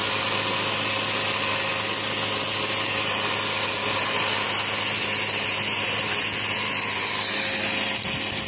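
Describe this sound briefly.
Vacuum cleaner running steadily with a constant motor hum and whine.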